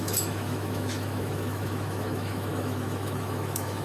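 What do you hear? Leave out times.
Metal lathe running steadily, its electric motor giving a low hum, with a few light metallic clicks as parts are handled.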